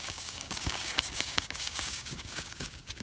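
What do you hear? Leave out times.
Paper-wrapped adhesive bandages rustling and crinkling as they are handled and gathered into a stack, with many small, scattered ticks.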